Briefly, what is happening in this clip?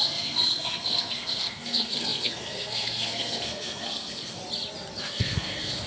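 A colony of baya weavers chirping and chattering at their nests, a dense, continuous run of quick high chirps.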